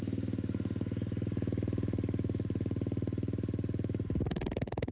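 Brand-new CRZ 125 semi-automatic pit bike's 1P54FMI four-stroke single running at a steady idle, freshly started and warming up while being run in. About four seconds in, the sound turns harsher and noisier, heard right at the muffler.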